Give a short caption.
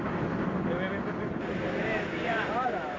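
Steady rumble of a train running on the rails, heard from on board.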